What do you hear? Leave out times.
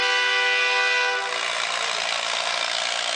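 A multi-note horn sounds two long, steady blasts.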